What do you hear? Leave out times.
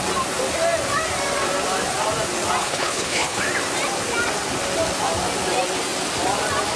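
Steady rush of falling water with a constant babble of many people's voices and shouts over it.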